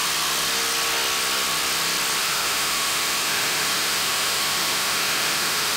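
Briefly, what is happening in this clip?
Ryobi P238 18V brushless impact driver hammering without a break as it drives a long half-inch lag screw into a wooden log under heavy load.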